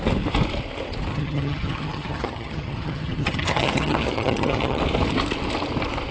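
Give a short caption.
Mountain bike riding downhill on a dirt singletrack: tyres on dry dirt, the bike rattling over bumps with scattered clicks, under a steady rumble of wind and vibration on the microphone.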